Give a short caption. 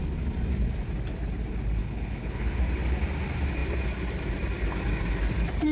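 Truck engine running with road noise while driving, a steady low rumble.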